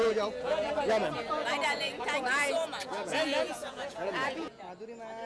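Loud chatter of several people talking over one another at once. About four and a half seconds in it drops suddenly to quieter talk.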